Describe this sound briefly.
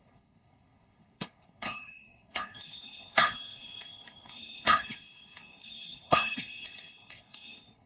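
Blacksmith's hammer striking a hot steel blade on an anvil, about ten ringing blows at an uneven pace.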